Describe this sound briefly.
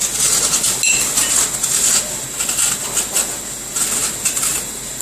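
Paring knife peeling an apple by hand: faint crisp scrapes and small clicks as the blade cuts through the skin.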